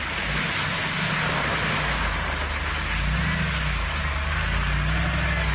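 Mercedes-Benz G500's V8 engine pulling through a shallow muddy ford, with water splashing around the wheels. It grows louder as the vehicle drives up to and past.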